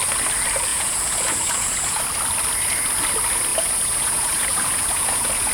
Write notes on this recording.
Birdsong, Traffic Sound, Stream, Frogs sound, Zoom H2n MS +XY